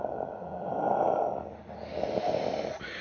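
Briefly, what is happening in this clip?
Airbus A330 jet engines at takeoff thrust as the airliner rolls down the runway and lifts off. A dull rumble, muffled through window glass, swells and dips.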